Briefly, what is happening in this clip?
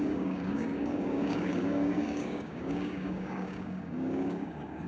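Several stadium truck engines revving hard as the trucks race around the infield course. Their overlapping engine notes climb and drop again and again with the gear changes, heard from the grandstand.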